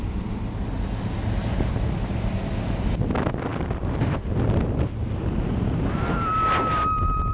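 Loud wind rushing and buffeting the microphone at a skydiving plane's open door and into freefall, a dense steady roar with a few surges. Near the end a steady high tone holds for about a second and a half.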